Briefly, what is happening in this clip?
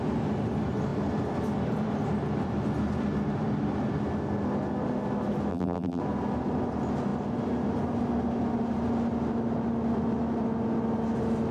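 Scania N113DRB double-decker bus's straight-six diesel running under way with a steady rumble, its engine note rising and dropping a few times as the bus changes speed.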